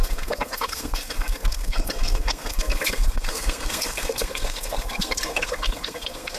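Close-miked chewing and eating sounds: wet mouth smacks and clicks in a rapid, uneven run as stewed abalone, potato and rice are chewed.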